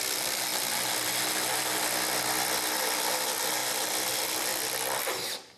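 Two cordless impact drivers, a Makita 40V XGT and a DeWalt 20V MAX with a PowerStack battery, running together at full speed as they bore 1-inch self-feeding spade bits through a 2x4. The loud, steady noise stops about five and a half seconds in as the drilling ends.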